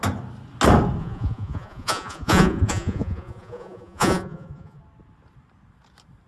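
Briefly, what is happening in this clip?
Metal compartment doors of a Rawson-Koenig utility truck body being handled and shut.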